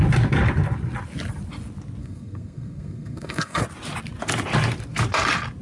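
Rustling and knocking as objects are moved about and handled, in bursts: one at the start, then a louder run from about three and a half to five and a half seconds in.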